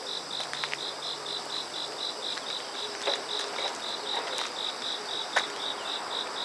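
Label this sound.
train, insect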